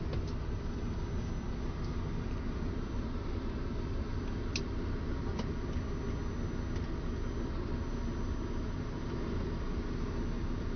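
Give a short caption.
Scania truck's diesel engine idling steadily, heard from inside the cab.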